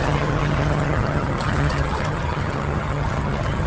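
Wind buffeting the microphone over open water, a rough, uneven low rumble. A faint motor hum from a boat on the water sits under it and fades out about a second in.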